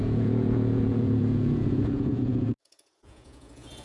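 Motorcycle engine running steadily while riding in third gear at about 45 km/h. It cuts off suddenly a little under three seconds in, followed by quieter street noise.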